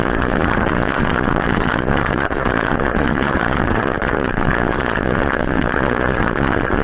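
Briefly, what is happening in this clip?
Steady rushing wind and road noise on an action camera's microphone while cycling.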